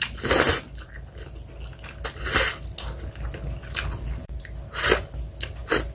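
A person eating Jjapaguetti instant black-bean noodles with chopsticks: noodles slurped in several short bursts, with chewing between.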